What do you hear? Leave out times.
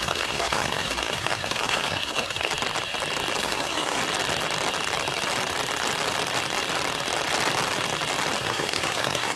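Heavy rain falling steadily, mixed with the jet engines of an Airbus A320-232 on final approach and landing, with a thin steady high whine running through.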